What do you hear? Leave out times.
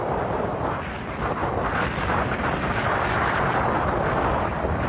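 Wind buffeting a phone microphone held by a moving bike rider: a steady, loud rushing noise with a heavy low rumble.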